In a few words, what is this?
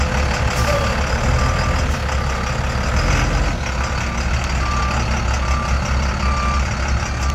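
truck engine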